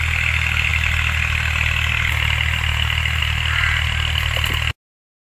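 A steady, engine-like hum, as of an engine idling, that stops abruptly about four and a half seconds in.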